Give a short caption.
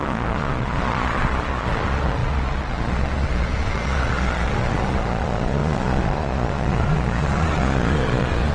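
City traffic and road noise heard while cycling along a street: a steady hiss with a low rumble and passing motor vehicles.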